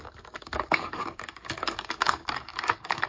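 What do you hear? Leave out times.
Thin clear plastic blister packaging of a toy being handled and pried at.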